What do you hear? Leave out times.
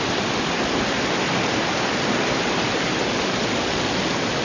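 Steady rushing of a shallow mountain stream running over rocks, fed by the waterfall upstream.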